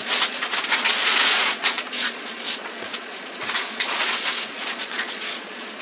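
Rustling, scuffling and a few sharp clicks as a reluctant cat is handled out of a plastic pet carrier and its bedding. The noise is strongest in the first two seconds, then settles to quieter shuffling.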